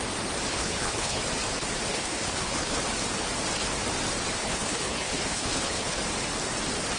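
Waterfall rushing steadily, a dense, even hiss of falling water.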